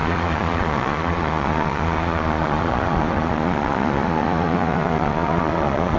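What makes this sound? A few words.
traffic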